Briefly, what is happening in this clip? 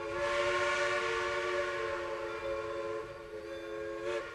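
Southern Railway No. 401 steam locomotive's chime whistle sounding a steady chord of several notes.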